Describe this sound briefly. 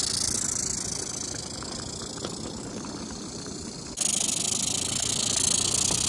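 A small live steam garden-railway locomotive running with its train, hissing steam, with a light rattle of the wagons on the track.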